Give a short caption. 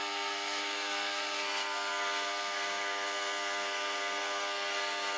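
Loud, steady electrical buzz from a ball-bearing motor rig fed heavy AC current from a welder: a dense, unchanging stack of hum tones. The rotor hardly turns while it buzzes.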